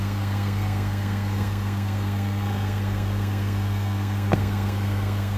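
Hot air rework station running steadily while preheating a circuit board: a constant low hum with no change in pitch. A single sharp click sounds about four and a half seconds in.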